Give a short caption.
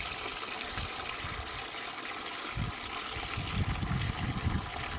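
Liquid pouring or running steadily.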